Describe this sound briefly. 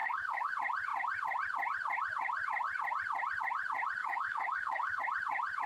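Australian police car siren sounding continuously in a fast yelp.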